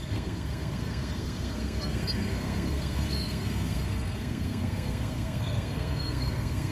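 Steady street traffic rumble with background chatter, and a quick run of sharp knocks near the end.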